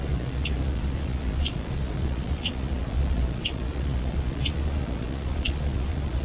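Yolako quartz watch with a Z205 movement ticking, seven sharp clicks evenly spaced one each second as the second hand steps, against near silence. The tick is really loud for a quartz watch, almost like a Timex.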